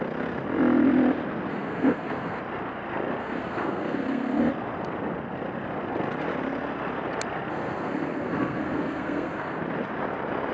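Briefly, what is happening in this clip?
2011 KTM 350 dirt bike's four-stroke single-cylinder engine under race load, revving up and down over and over as it is ridden hard over a dirt trail.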